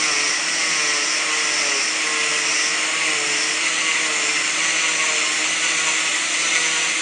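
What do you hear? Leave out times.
Oscillating cast saw running against a fiberglass cast, a steady motor whine over a hiss, its pitch wavering as the blade bears on the cast.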